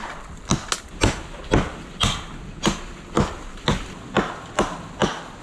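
Axe chopping into a fallen tree: a steady run of sharp single strikes, about two a second.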